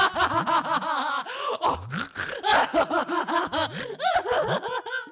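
A long, mocking laugh in a female voice: a quick run of short 'ha' pulses, about four or five a second, that cuts off near the end.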